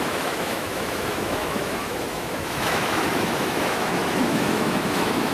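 Steady rushing noise that swells slightly about two and a half seconds in.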